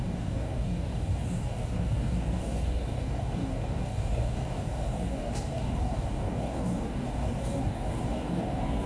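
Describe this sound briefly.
Caterpillar D-series excavator's diesel engine running steadily at low speed, a low rumble heard from inside the cab. A few faint clicks come through as the monitor panel's buttons are pressed.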